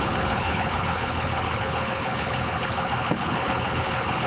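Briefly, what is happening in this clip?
Steady hum of an idling vehicle engine, with a few faint, sharp pops of distant aerial firework shells bursting.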